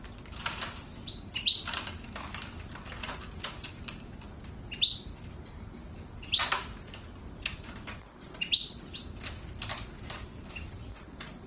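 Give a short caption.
A canary bathing in a water dish, splashing and fluttering its wings in short bouts.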